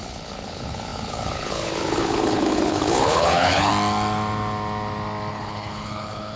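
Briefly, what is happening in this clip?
Radio-controlled aerobatic model airplane's motor and propeller passing overhead.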